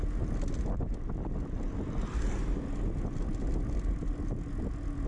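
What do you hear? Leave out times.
Continuous rumbling outdoor noise of riding along: wind buffeting the microphone with road and vehicle noise, heaviest in the low end and with no let-up.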